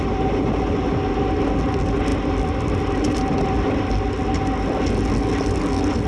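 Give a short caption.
Steady wind rush and tyre noise on a road bike's camera microphone, riding at about 28 mph, with a constant low hum running underneath.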